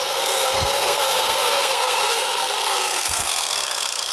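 Angle grinder with a PFERD Polifan Curve flap disc grinding a steel I-beam: steady grinding noise, with the motor's whine slowly dropping in pitch.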